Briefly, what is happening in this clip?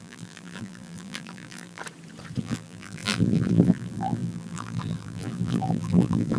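Pig eating from a half watermelon.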